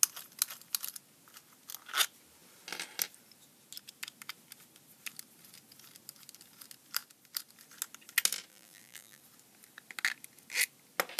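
Precision screwdriver backing bolts out of a small plastic turbine housing: scattered small clicks and short scrapes of metal on plastic as the case is handled.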